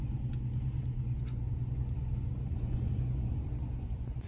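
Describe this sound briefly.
An old car's engine and exhaust rumbling, heard from inside the cabin as the car drives off through an intersection.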